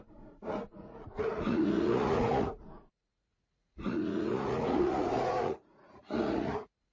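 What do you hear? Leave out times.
Bears calling during mating.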